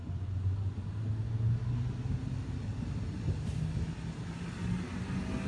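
JR West limited-express electric train pulling away along the platform, its motors whining in several tones that climb steadily in pitch as it gathers speed, over the rumble of the cars.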